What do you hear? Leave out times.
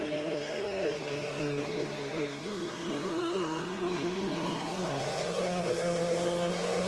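Pro Stock 4x4 pulling truck's engine revving up at the launch.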